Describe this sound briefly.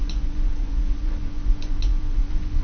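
A few faint computer mouse clicks, mostly in quick pairs, as filter buttons on a web page are clicked, over a faint steady hum.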